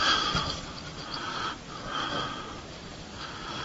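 Soft, even breathing, about one breath every second or so.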